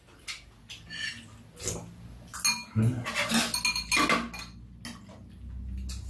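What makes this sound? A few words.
cutlery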